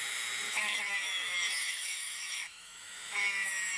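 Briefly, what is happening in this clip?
Dremel rotary tool with a diamond-coated bit grinding into stone. Its motor whine keeps dipping in pitch and recovering as the bit bites into the stone and eases off, with a few steadier stretches.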